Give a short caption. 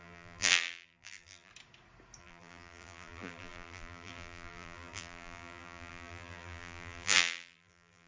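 Palmetto State Armory AR-15 firing .22LR through a .22 conversion bolt.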